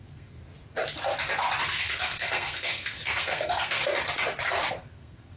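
Plastic squeeze bottle of fluid acrylic paint being handled, its liquid sloshing and gurgling in a run of quick wet rattles that starts about half a second in and stops sharply about four seconds later.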